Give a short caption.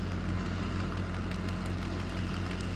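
John Deere 4640's turbocharged 7.6-litre six-cylinder diesel engine running at a steady drone as the tractor pulls a Kuhn Knight 2054 Pro-Push manure spreader that is throwing out manure.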